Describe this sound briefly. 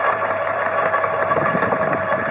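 A motor running steadily with a constant whine, with scattered small clicks and knocks over it.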